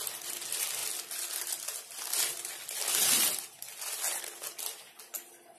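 Thin clear plastic bag crinkling and rustling as a folded aluminium tripod is pulled out of it. The crinkling is loudest about three seconds in, then dies down, with a couple of light knocks near the end.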